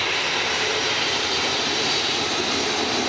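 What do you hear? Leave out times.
Jet airliner engines running as the aircraft taxi on the ground.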